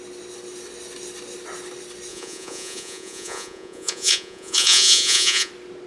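Oval makeup brush used as an ink blending brush, rubbed over a plastic stencil on cardstock: a soft, steady brushing hiss, then two quick scratchy strokes and about a second of louder, brisk scrubbing a little past halfway.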